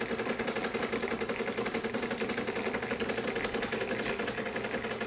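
Decent espresso machine's pump running as a Blooming Espresso shot pours, a quiet rapid pulsing buzz over a steady hum that stops near the end.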